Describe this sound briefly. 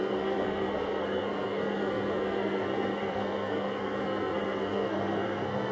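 O-scale German railbus model's DCC sound decoder playing diesel engine running sound through its small onboard loudspeaker: a steady drone with a constant low hum.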